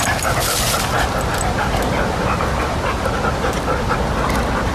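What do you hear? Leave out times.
Labrador dogs panting hard and fast while tugging and chewing a stick.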